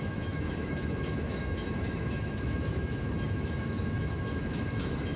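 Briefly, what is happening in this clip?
Loaded flatcars of a military freight train rolling past: a steady rumble of steel wheels on rail, with a thin, steady high whine running over it.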